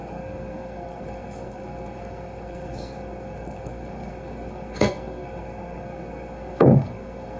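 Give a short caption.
A glass jar of guacamole salsa being handled, shaken and poured over a plate of nachos. There are several sharp knocks.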